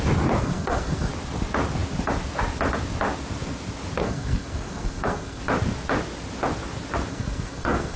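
Chalk tapping and clicking against a blackboard as a line of words is written: a series of sharp, irregularly spaced knocks, a couple of them each second.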